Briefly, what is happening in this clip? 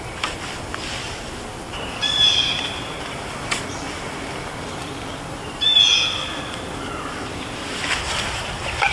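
Wild birds calling: a few short chirping calls.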